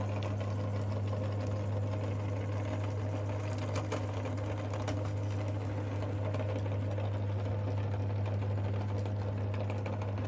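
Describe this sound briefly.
Electric meat grinder running steadily with a strong low motor hum, switched on just before.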